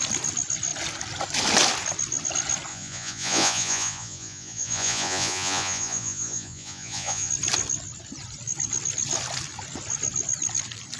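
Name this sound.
fish splash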